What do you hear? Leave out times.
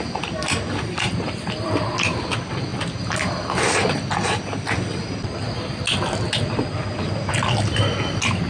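Close-miked chewing of fatty pork curry and rice, with wet lip smacks and irregular sharp mouth clicks.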